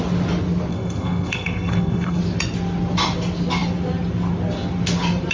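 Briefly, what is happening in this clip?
A knife tapping and clinking against a ceramic plate and metal skewers as seared tuna is sliced between the skewers. A handful of sharp, irregular clinks sound over a steady low hum.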